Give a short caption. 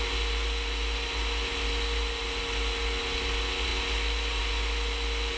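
Rans S-14 light aircraft's engine droning steadily in flight, with a strong low wind rumble on the microphone.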